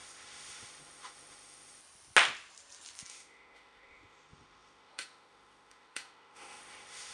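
Comet mini crackling cards, tiny youth firework cards with a fuse, going off: a hiss, then one loud sharp bang about two seconds in, followed by two smaller cracks about three and four seconds later.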